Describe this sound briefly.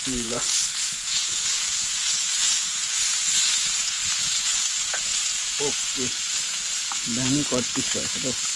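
Slices of pork sizzling steadily as they fry on a flat iron pan over a wood fire.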